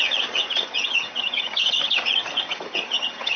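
A brood of young chicks peeping nonstop, many short high chirps overlapping one another.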